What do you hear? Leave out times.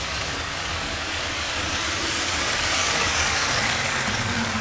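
Model freight train pulled by CP Rail and Conrail diesel locomotives, running along the layout's track with a steady rolling rumble and rattle of motors and wheels.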